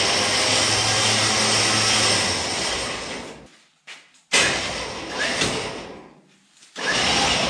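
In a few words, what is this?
winch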